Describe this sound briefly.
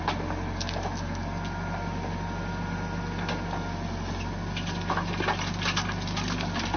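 Case 770 backhoe loader's diesel engine running steadily under load as the backhoe digs into stony soil and swings the bucket over to a tractor trolley. Scattered crunching and clattering of stones and gravel against the bucket sit over the engine.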